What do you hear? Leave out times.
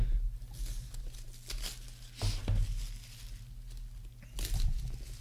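Cellophane shrink-wrap crinkling and tearing as it is pulled off a trading card box, with a few dull thumps of the box being handled.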